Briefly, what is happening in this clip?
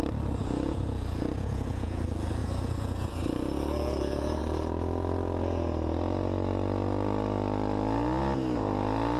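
ATC three-wheeler engine running under way, its pitch climbing and dropping again and again as the rider gets on and off the throttle. Short clatters mix in as the machine rides over rough snow.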